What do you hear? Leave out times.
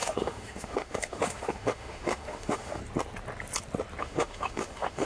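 Close-up eating sounds: wet chewing and mouth clicks over rice mixed with stew and side dishes, with a wooden spoon scraping a stainless steel bowl.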